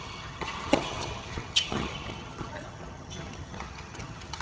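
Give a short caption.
Two sharp tennis racket hits on the ball.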